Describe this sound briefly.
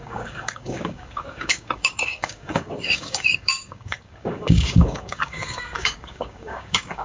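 Mealtime eating sounds: a spoon clinking against a small ceramic bowl, with chewing between.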